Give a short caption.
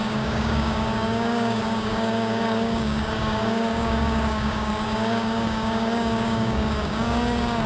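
A drone's motors and propellers heard from its onboard camera: a steady, loud whine that swoops briefly in pitch a few times as the throttle changes, over a low, uneven rumble.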